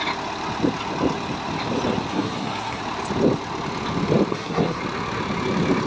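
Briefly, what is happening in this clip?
BEML D50 crawler bulldozer's diesel engine running steadily as the dozer pushes soil.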